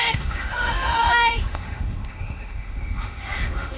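High-pitched voices shouting and calling out across a soccer field, loudest in the first second and a half with more calls a little after three seconds, over a steady low rumble of wind on the microphone.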